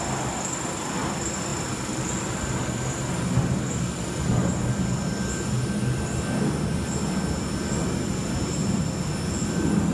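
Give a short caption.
Plastic zipper extrusion machine for pouches running, a steady machine drone with a constant high whine.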